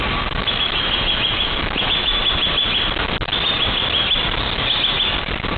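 A songbird singing: about five short runs of quick, high, repeated notes, a run every second or so, over a steady hiss.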